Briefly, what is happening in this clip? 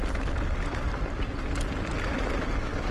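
Steady wind rumble buffeting the microphone, over the hiss and scrape of skis sliding on snow during a downhill run.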